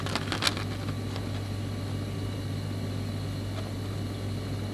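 Steady low hum of room tone, with a few faint clicks and rustles of a paper card being handled in the first second.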